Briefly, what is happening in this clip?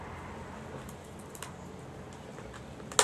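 Scattered clicks, crinkles and rustles of a CD's plastic packaging being handled and picked at to get the wrapping off, with a few sharper clicks among them. A faint low hum comes and goes underneath.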